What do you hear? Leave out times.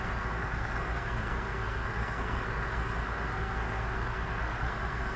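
Heavy equipment's diesel engine idling steadily, a constant low hum with no change in speed.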